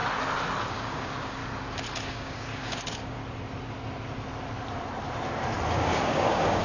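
Outdoor rush of wind and passing road traffic. It swells near the start and again near the end, with a faint steady hum in between and a few faint clicks about two and three seconds in.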